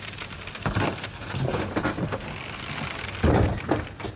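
Footsteps knocking on wooden ship's steps and deck boards, with one heavy thump about three and a half seconds in.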